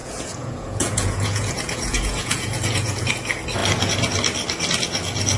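Metal spoon stirring beaten eggs in a glass bowl: a faint, fast scraping that starts about half a second in.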